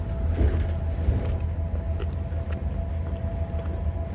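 Large dog chewing raw meat with a puppy's mouth pressed against his, a few faint crunches and wet chews over a steady low rumble and hum.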